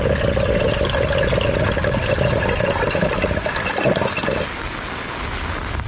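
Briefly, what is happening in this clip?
Steady heavy rain and wind noise.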